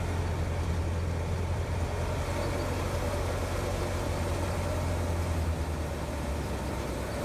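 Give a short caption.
Tractor-driven wheat thresher running steadily while threshing.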